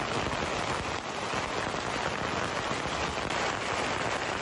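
Heavy downpour falling on the fabric roof of a Snow Peak Living Shell Long Pro tent, heard from underneath: a loud, dense, steady patter of raindrops.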